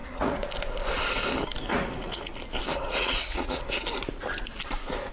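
Close-miked eating of a raw tiger prawn: biting and chewing, with a steady run of wet clicks and crackles.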